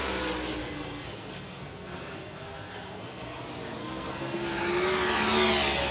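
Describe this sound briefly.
A pack of dirt-track race cars running laps.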